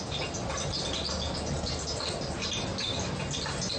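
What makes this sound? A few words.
hot oil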